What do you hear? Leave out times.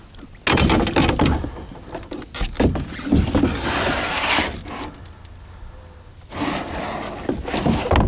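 Clunks and scrapes of gear and the landing net against a canoe while a caught musky is handled in the net.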